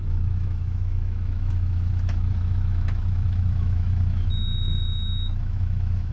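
Small motor boat's engine running with a steady low drone while under way. A single short high beep sounds about halfway through.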